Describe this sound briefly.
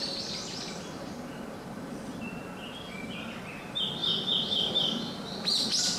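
Red-billed leiothrix (Pekin robin) giving its shrill calls from cover in several bouts.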